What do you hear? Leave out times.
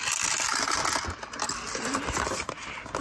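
Cardboard game box being opened and handled by hand: rustling and scraping of the cardboard, with scattered light knocks of the contents.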